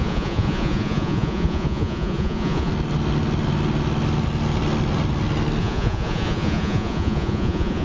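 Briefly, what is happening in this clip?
Piper J-3 Cub's engine and propeller running steadily at climb power during takeoff and climb-out, heard from inside the cockpit as a loud, even drone.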